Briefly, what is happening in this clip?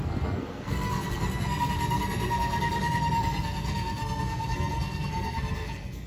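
Fox-body Mustang drag car's engine running loudly at low speed as it moves through the pits, with a deep, steady rumble.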